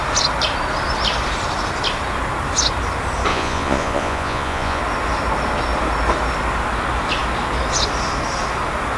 Nautilus, Dnipro, Ukraine - Nautilus - Outdoors [Dnipro]